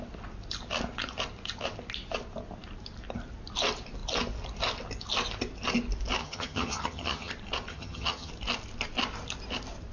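Close-up eating sounds: a person chewing and crunching okra with sambal belacan, many short crunches and mouth clicks in quick, irregular succession.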